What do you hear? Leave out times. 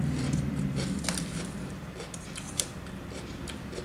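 Fingers mixing rice on a steel plate: a run of small clicks and soft squelches.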